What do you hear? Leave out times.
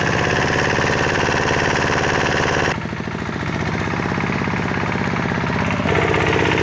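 Zubr 12 hp motor-tractor's single-cylinder diesel engine working hard under load, pulling a trailer of firewood through mud. The sound is a steady, knocking chug.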